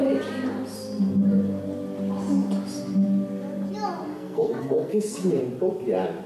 Bolulla - Province d'Alicante - Espagne
Cinéma en plein air
Ambiance 2
ZOOM F3 + AKG 451B
Comunitat Valenciana, España